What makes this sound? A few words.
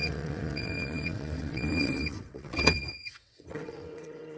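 power sliding door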